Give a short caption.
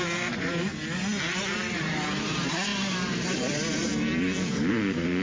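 Several off-road race engines on a dirt motocross track revving up and down as riders go round and over jumps, their pitches rising and falling and overlapping.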